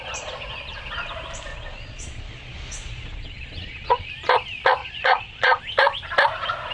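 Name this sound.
turkey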